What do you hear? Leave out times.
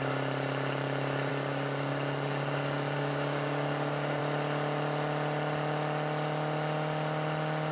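A few thumps.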